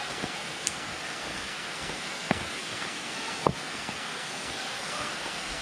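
Steady rush of falling water from Raymondskill Falls and its creek. Two sharp footfalls on the dirt trail sound about two and a half and three and a half seconds in.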